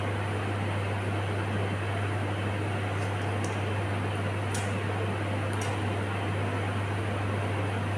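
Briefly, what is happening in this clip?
Steady, unchanging hum of a fan.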